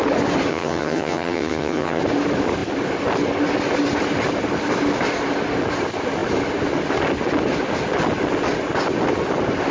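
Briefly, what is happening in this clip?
Steam-hauled passenger train running, heard from an open coach window: the carriage wheels clatter over the rail joints against a steady rush of wind and running noise.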